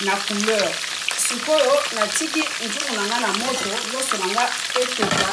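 Rice cooking at the boil in broth in a pot, a steady bubbling hiss. Over it a voice hums a wavering tune with no words, and there is a short clatter near the end.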